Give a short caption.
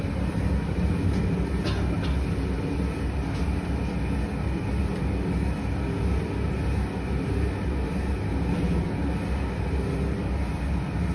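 Belt-driven cattle-feed mixer running steadily, its blade churning dry feed meal in the trough.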